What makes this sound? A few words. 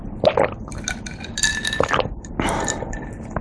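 drinking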